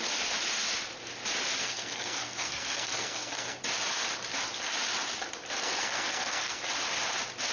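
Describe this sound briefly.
Plastic cling film and aluminium foil crinkling and crackling as hands wrap and press them around a pork loin, in a dense run of irregular crackles.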